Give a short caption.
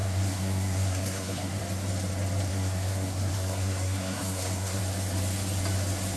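Fried rice being stir-fried in a wok: sizzling and scattered metal clinks of the spatula against the wok over a steady low hum.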